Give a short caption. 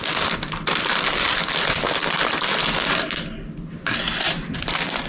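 Plastic packaging crinkling and rustling as it is handled and opened.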